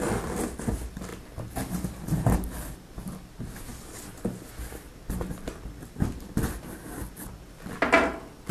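Cardboard shipping box being opened by hand and its contents handled: quiet scattered rustles, scrapes and light knocks, with a louder rustle about eight seconds in.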